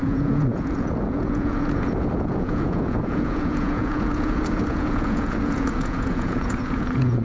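Honda U-Be electric scooter riding along a dirt path: tyre rumble and wind noise on the rider's chest-mounted microphone, with a steady hum from the electric motor that dips slightly in pitch a few times.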